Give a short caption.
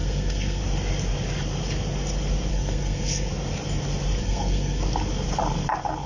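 A spatula stirring a thick flour batter by hand in a bowl.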